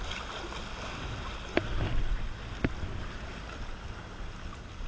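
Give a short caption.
Wind rumbling on the microphone over the wash of the sea, with a few sharp clicks as the spinning rod and reel are handled during the retrieve.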